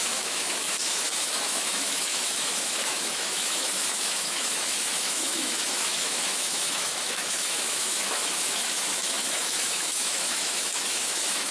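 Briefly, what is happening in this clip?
Steady rain falling: an even, unbroken hiss, brightest in the high end, with scattered sharper drop ticks.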